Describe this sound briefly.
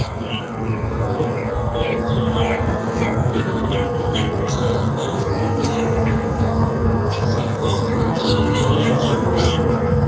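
Insects trilling in a steady, high-pitched drone, with scattered short chirps over it and a low steady hum underneath.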